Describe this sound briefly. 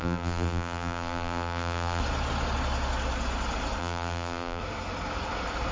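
Diesel engine of a Komatsu D20P bulldozer working under load, its note swelling and easing as it pushes soil.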